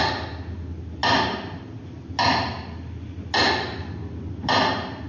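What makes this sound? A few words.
metronome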